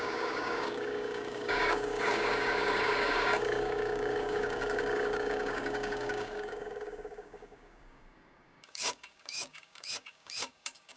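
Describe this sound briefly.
Machine-shop sounds on a small steel part. A machine runs briefly with a high whine.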